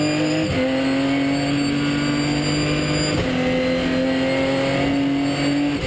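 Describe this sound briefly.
Ginetta G50 race car's 3.5-litre Ford V6 engine heard from inside the car under hard racing: the revs climb and drop back sharply at each upshift several times.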